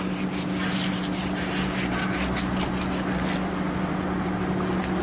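Kitchen knife cutting along the back of a Japanese sea bass, a run of faint irregular scratchy ticks as the blade scrapes through the skin and over the backbone while filleting, over a steady low hum.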